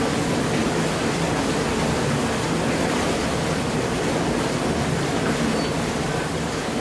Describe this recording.
Water beeing sent to the small canal. Tech Note : SP-TFB-2 binaural microphones → Olympus LS5, listen with headphones.